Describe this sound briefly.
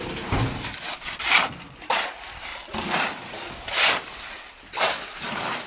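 Dump truck tipping a load of crushed gravel, a steady rushing noise of the engine and pouring stone.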